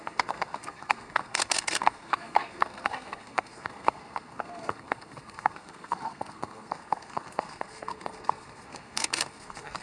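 Hooves of racehorses walking on a paved path, a clip-clop of irregular sharp clicks with a few denser bunches of strikes.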